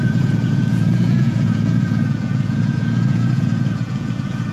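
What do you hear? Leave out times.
1957 Chevrolet Bel Air's 355 small-block V8 with a thumper cam idling steadily through dual exhaust, with the choppy idle of that cam.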